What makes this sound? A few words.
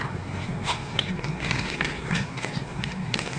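slime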